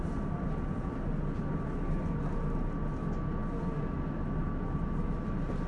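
Tokyo Metro 02 series subway train standing at an underground platform, its equipment giving a steady low hum and rumble, with a thin, constant high-pitched tone over it.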